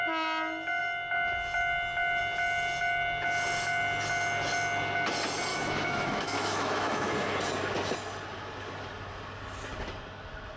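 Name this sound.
railway crossing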